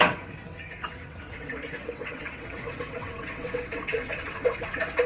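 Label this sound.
pouring water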